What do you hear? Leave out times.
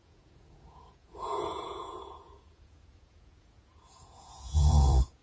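A sleeping man snoring, picked up by a phone microphone.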